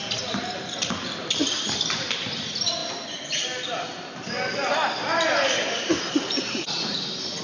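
A basketball being dribbled on a hardwood gym floor, sharp bounces echoing in a large hall, with players and onlookers calling out, loudest past the middle.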